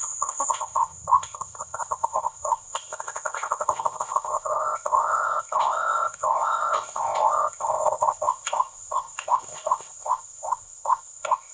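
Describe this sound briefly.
White-breasted waterhen (ruak-ruak) calling.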